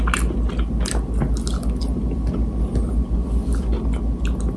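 Chewing of breaded fried chicken bites, with faint irregular crunches and mouth clicks.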